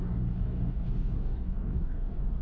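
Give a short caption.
Porsche 911 flat-six engine running while driving, with steady tyre and road noise; the engine note shifts up and down in pitch.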